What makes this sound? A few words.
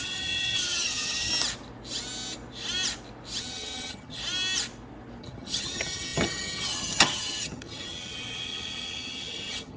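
smart lock motor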